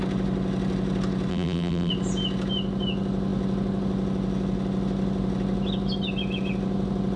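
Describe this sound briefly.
A 2004 Lexus SC430's 4.3-litre V8 starting.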